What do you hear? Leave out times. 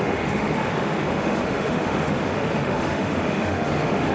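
Lathe deep-hole boring a bar of Inconel 625, with flood coolant gushing out of the bore over the spinning workpiece. The cut and the coolant make a loud, steady rushing noise that holds even throughout.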